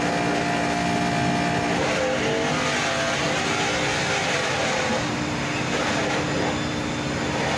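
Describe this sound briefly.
Steady machine motor hum with several held tones.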